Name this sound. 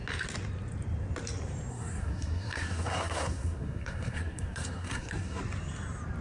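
spoon, cat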